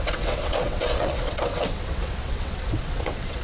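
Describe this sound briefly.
Clear plastic blister tray and plastic bag being handled, giving irregular crinkles and clicks.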